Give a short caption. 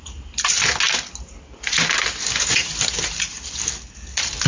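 Close-up sounds of lychees being eaten: biting and wet chewing of the fruit's flesh, mixed with small crackles and clicks as the rough rind is peeled by fingers.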